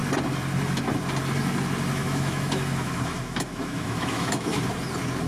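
Volkswagen Transporter T3 van heard from inside its cab, its engine humming steadily as it creeps along a rutted dirt track. A few short knocks and rattles sound as the van bumps over the ruts.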